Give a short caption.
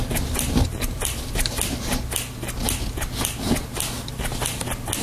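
Scissors snipping through cardboard tube.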